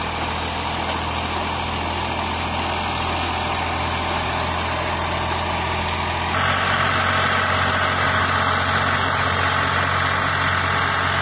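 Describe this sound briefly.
Tractor diesel engine running steadily under load while pulling a rotavator through soil.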